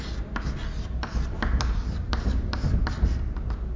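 Chalk writing on a chalkboard: a run of short, irregular scratching strokes and taps.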